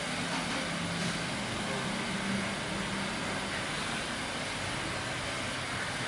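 Steady room noise of a large barber-shop hall, with a low hum that comes and goes.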